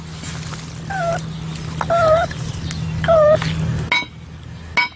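A cat trapped up to its head in set concrete inside a pipe meowing three times in short calls. Sharp metallic clinks ring out between the calls, the loudest just after four seconds and another at five seconds.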